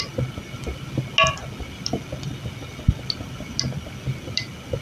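Pan of cooking oil heating on a stove: scattered light ticks and clicks, with one sharper ringing metallic clink about one and a half seconds in.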